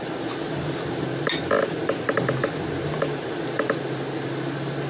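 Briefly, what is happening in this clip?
Kitchen utensils clinking and tapping against ceramic and glass dishes while food is served onto tostadas.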